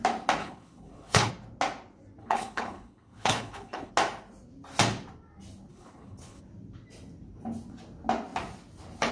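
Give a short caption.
Kitchen knife chopping down onto a plastic cutting board.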